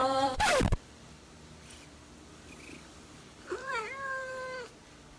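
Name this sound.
cat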